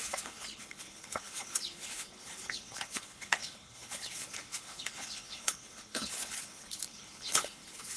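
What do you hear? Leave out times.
Scattered clicks, clunks and rattles of metal and plastic parts being worked loose by hand as a scooter is dismantled.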